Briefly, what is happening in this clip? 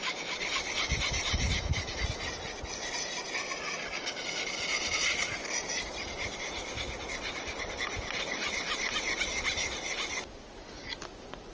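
Skrama bush knife's blade being honed on a handheld whetstone, many quick back-and-forth rasping strokes of steel on stone as the edge is sharpened.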